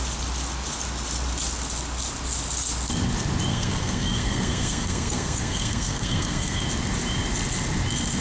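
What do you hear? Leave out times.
Wild animals moving through forest undergrowth, heard on a trail camera's microphone: soft patter and rustling in the leaf litter.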